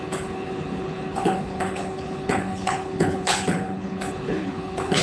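Celluloid-style table tennis ball clicking off paddles and the table in rallies: sharp single knocks at irregular spacing, over a steady hum.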